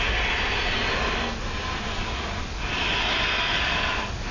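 A woman breathing slowly and audibly: two long breaths, each about a second and a half, while she holds a one-legged balancing yoga pose.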